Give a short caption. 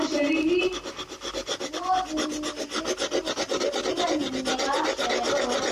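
Coloured pencil shading on paper in quick back-and-forth strokes: a rapid dry scratching that pauses briefly a few times.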